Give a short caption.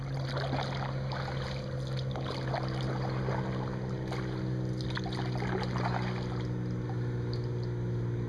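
Kayak paddles dipping and dripping in calm water, with a steady low motor hum underneath.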